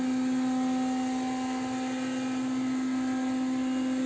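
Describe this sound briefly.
Elbow-type spice pulverizer with a 10 hp electric motor running while grinding dried red chillies.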